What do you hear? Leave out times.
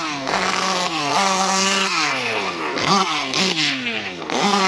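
Taylor RC 55cc two-stroke engine in a Losi 5ive-T 2.0 RC truck running hard.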